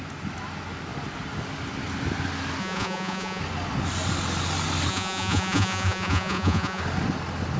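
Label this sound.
truck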